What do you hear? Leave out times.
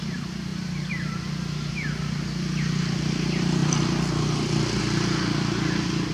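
A motor vehicle passing by.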